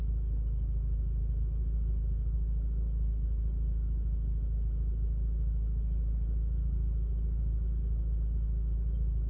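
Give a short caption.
Mazda RX-8's rotary engine running steadily, heard from inside the cabin as a low rumble.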